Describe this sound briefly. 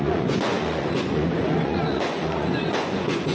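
Firecrackers and fireworks going off in irregular sharp bangs over a continuous dense din.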